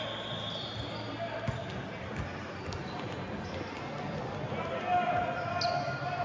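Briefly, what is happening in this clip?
Indoor game noise: overlapping voices of players and spectators, with occasional sharp impacts and short high squeaks.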